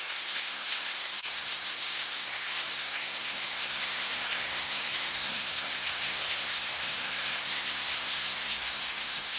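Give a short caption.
Heavy rain pouring steadily onto a paved road and leafy shrubs: a dense, even hiss of falling drops.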